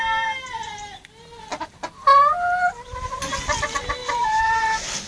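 Hens calling: several drawn-out calls with a quick run of clucks in the middle.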